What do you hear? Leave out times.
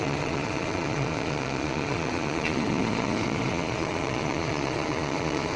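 Doosan DX140AF excavator's diesel engine running steadily at a low idle.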